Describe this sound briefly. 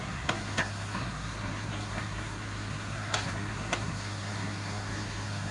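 Airman HM10S mini excavator's engine running steadily at a constant speed while the machine tracks and moves its boom. Short sharp knocks and clanks come now and then.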